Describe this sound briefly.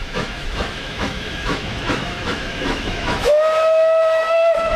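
Isle of Man Railway No. 12 Hutchinson, a Beyer Peacock 2-4-0 tank engine, running with a rapid, steady beat and hiss.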